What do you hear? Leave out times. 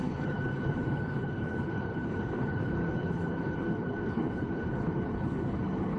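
Cabin noise of a Boeing 737-900ER taxiing, heard inside the cabin by the wing: the CFM56 engines at idle thrust with a steady high whine over a low drone that drifts slightly in pitch.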